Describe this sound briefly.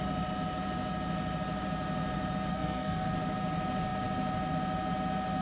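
News helicopter's turbine engine and rotors.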